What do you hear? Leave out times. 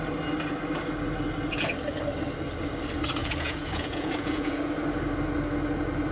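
Tow truck engine running steadily while the truck reverses slowly over a dirt road, with a few sharp knocks and rattles from the wheel-lift jolting on the bumps.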